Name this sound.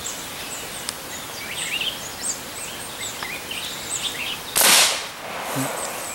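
rifle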